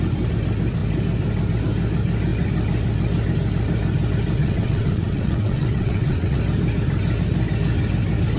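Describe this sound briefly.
GM 8.1-liter Vortec big-block V8 running just after its first start in the swapped truck, idling steadily.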